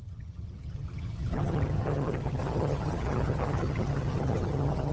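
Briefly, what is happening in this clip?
Rolling thunder over rain.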